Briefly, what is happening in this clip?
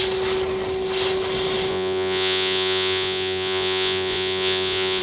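Cobra DHC2000 oxy-acetylene torch flame hissing steadily while steel is gas-welded with a filler rod fed into the puddle, with a steady pure tone throughout.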